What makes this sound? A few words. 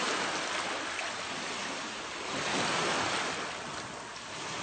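ocean waves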